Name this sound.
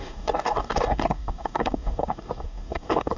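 hand tools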